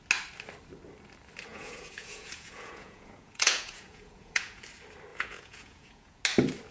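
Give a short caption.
Sharp clicks, about five spaced irregularly, as the replacement ear pad's plastic clips snap into the holes of a Focal Bathys ear cup under finger pressure, with soft rubbing of the pad between them. The clicking is the sign that a clip has seated properly.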